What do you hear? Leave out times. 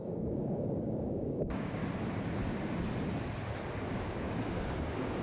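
Whitewater rapids rushing loudly around a kayak, heard close up on a body-mounted action camera.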